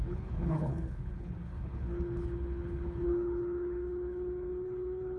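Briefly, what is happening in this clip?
Porsche 991 GT3 RS's 4.0-litre naturally aspirated flat-six howling at high revs under full throttle, heard from inside the cabin with heavy road and tyre rumble.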